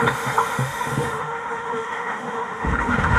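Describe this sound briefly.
Scuba diver breathing through a regulator, heard underwater.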